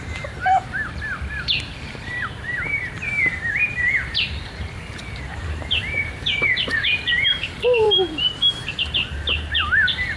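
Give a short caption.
A chorus of many birds chirping and calling, with dense short high chirps throughout.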